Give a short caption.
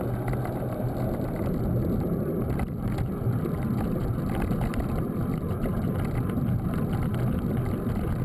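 Mountain bike riding over a rough, wet road, heard from a handlebar-mounted camera: steady wind buffeting on the microphone mixed with tyre and frame rumble, heaviest in the low end, cutting out briefly a couple of times.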